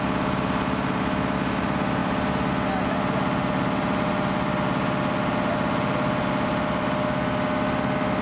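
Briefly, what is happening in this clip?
Fire engine's motor running steadily at the pump panel, driving its fire pump while it draws water through a hard suction hose.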